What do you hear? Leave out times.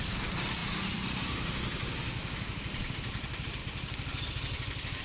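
Motorcycle engine running steadily at low speed, a fast even low pulsing with road noise over it.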